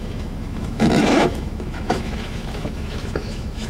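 Things being handled inside a low wooden cupboard: a short rustling scrape about a second in, then a light click, with faint ticks later, in a quiet room.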